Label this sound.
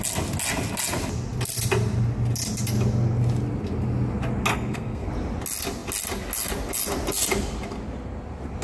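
ratchet wrench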